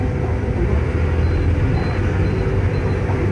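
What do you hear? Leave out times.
Inside a city bus standing still.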